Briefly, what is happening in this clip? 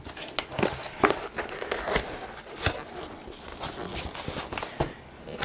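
Long cardboard box being handled and opened by hand: faint scraping, tapping and rustling of cardboard with many small clicks.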